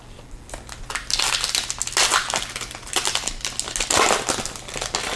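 Foil wrapper of a Panini Chronicles basketball card pack crinkling and tearing as it is ripped open by hand, a run of crackles starting about half a second in, with sharp loud peaks around one and a half and three and a half seconds in.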